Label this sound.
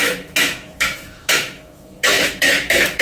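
bowl scraping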